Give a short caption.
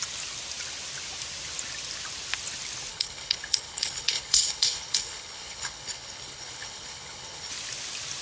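Shallow stream trickling steadily over a stony bed.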